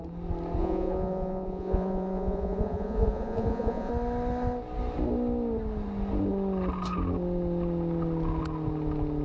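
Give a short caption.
Mazda MX-5 ND2's four-cylinder exhaust through a Goodwin Racing Roadsterport race muffler, heard from right under the car.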